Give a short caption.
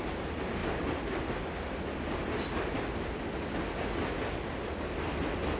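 Subway trains running on elevated steel track.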